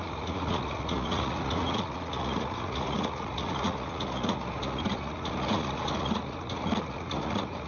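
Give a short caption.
Tractor engine running steadily while driving a New Idea 7210 inline small square baler through its PTO, the baler knocking in a fast, even rhythm as its plunger packs hay.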